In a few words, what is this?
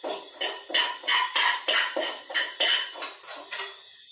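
fork and pan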